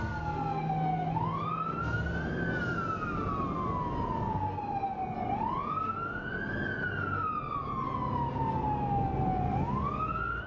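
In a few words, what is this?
siren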